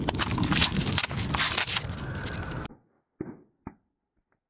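Car tyre rolling over a row of jumbo crayons and crushing them: loud, dense crackling and cracking for about three seconds. It then cuts off suddenly, and two short bursts follow as laundry detergent pods pop under the tyre.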